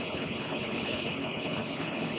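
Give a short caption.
MS Bead Mill 1L type B, a horizontal laboratory bead mill, running with a steady motor hum and a high hiss.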